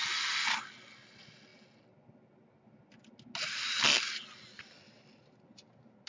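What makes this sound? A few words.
electric screwdriver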